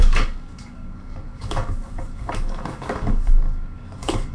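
A cardboard trading-card box being handled: scattered light taps, scrapes and small knocks, with one sharp click near the end that is the loudest sound.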